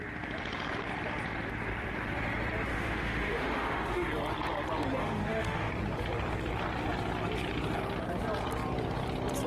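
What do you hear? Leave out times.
Boeing P-26 Peashooter's 600-horsepower Pratt & Whitney Wasp radial engine running steadily as the aircraft flies its display.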